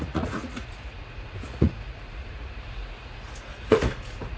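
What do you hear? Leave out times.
Sealed trading-card boxes being slid out of a cardboard shipping case and set down on a table: scraping cardboard and a few knocks.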